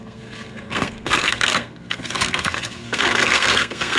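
Foam takeout clamshell boxes and plastic wrapping being handled, closed and slid across a table. A few knocks come near the middle, then a dense crinkling and rubbing for the last second or so.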